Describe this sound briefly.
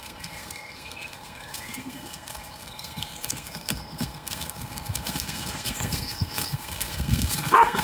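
Lambs' hooves landing on grass as they leap and run, giving quiet scattered soft thuds.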